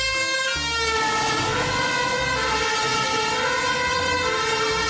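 Two-tone emergency vehicle siren sounding continuously, switching back and forth between two pitches, from an emergency van driving with its blue lights on.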